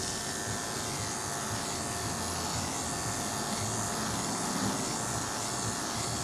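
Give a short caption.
Andis AGC two-speed dog clipper, fitted with a 3 3/4 FC blade, running steadily as it is worked through a dog's coat: an even electric buzz with a high hiss above it.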